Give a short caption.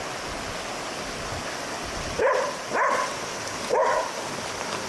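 Shallow river running over a stony bed, a steady rushing.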